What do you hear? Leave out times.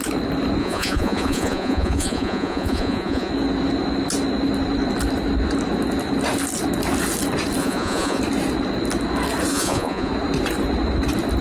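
Close-miked eating sounds: wet, squishy chewing and mouth clicks as rice is eaten by hand, with a steady faint hum underneath.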